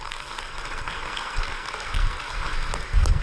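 Audience applauding after a talk, with a few sharp knocks near the end.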